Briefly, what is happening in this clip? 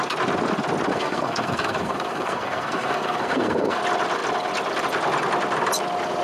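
A small boat engine running steadily.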